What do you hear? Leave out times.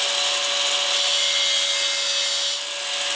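Makita angle grinder with a thin cut-off wheel cutting through steel angle: the motor holds a steady whine while the grinding hiss of the wheel in the metal swells and eases several times as the cut goes on.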